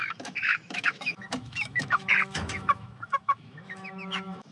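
Young chickens peeping: a rapid run of short, high chirps.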